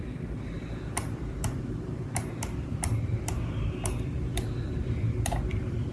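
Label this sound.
computer mouse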